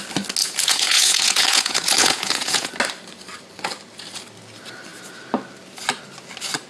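Foil booster pack wrapper being torn open and crinkled, a dense crackling run for about three seconds. Then a few scattered soft clicks and rustles as the trading cards inside are handled.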